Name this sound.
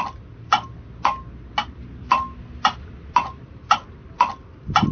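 clock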